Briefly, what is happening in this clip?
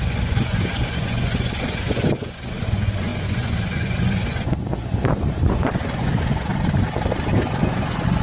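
Vintage car's engine running at low speed, heard from inside the cabin.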